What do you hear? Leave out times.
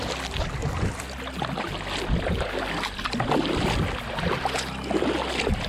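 Kayak paddling: a double-bladed paddle dipping and pulling through lake water on alternating sides. There are irregular splashes and drips, with water swishing along the hull.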